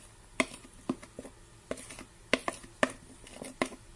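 Scattered light clicks and taps of kitchen handling, about a dozen short, irregular knocks over a few seconds.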